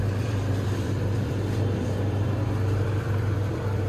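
Steady low mechanical hum with a faint higher steady tone over a background hiss, the even machine drone of a shop's equipment.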